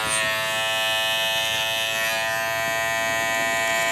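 Wahl electric hair clipper running with a steady buzz while cutting short hair at the back of the head.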